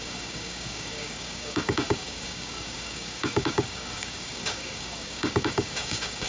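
Computer mouse clicking in three quick bursts of about four clicks each, spaced roughly two seconds apart.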